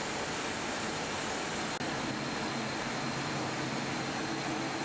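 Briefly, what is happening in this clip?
Steady rushing cockpit noise of a Tornado GR4 in flight.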